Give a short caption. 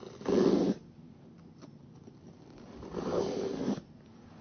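Kitchen knife sawing through a foam seat cushion in rapid back-and-forth strokes, in several bouts.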